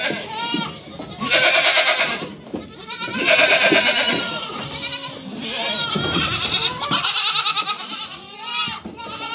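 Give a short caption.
A pen full of young goat kids bleating, many overlapping calls that rise and fall in pitch, one after another with hardly a pause.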